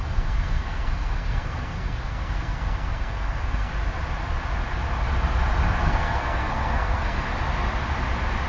all the mornings of the ... - jul 26 2013 friday 05:34
Maribor, Slovenia, 26 July 2013